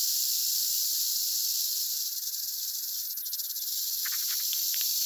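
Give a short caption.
Prairie rattlesnake rattling continuously, a steady high-pitched buzz from its tail. It is the defensive warning rattle of a disturbed snake.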